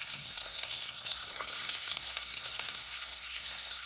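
Chopped onions sizzling and crackling in hot oil in an aluminium pressure cooker, a steady frying hiss with scattered pops. Garlic cloves and pieces of ginger are dropped in, adding a few light ticks.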